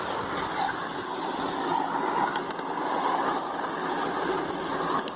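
Miniature railway train running along its track, heard from a riding car: the steady noise of the cars and wheels moving on the rails.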